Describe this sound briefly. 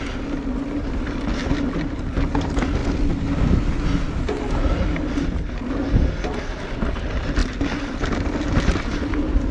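Electric mountain bike ridden down a dry, rutted dirt trail: a continuous rush of tyres on loose dirt, with frequent knocks and rattles from the bike over bumps and a steady low hum underneath.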